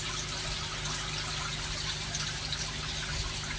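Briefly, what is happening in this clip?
Steady trickle of running water over a low steady hum, with a few faint drips and small splashes as a wet hand net is lifted over a shallow tub of water.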